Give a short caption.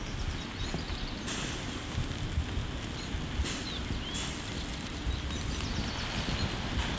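Wood-fire embers crackling steadily under a spit-roast.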